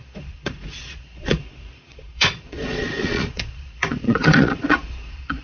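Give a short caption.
Light clicks, taps and scrapes of a plastic ruler and a ballpoint pen against a small wooden box while a line is marked along its lid seam.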